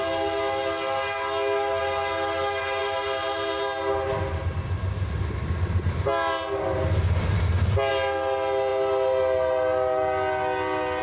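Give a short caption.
A BNSF freight diesel's multi-chime air horn sounds several blasts for a road crossing, the pitch dropping on the last long blast as the locomotive passes.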